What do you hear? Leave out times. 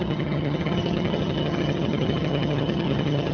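Jawa moped's small two-stroke engine running under way through its dented exhaust, steady for most of the time.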